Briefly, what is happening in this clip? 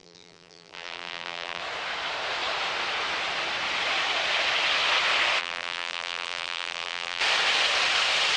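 Small birds singing with quick chirps over a faint steady hum.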